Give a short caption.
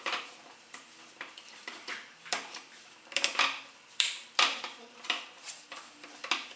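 Thin wooden strips clicking and clattering against each other as they are pushed into the slots of a notched wooden hub and ring, with many short, sharp knocks.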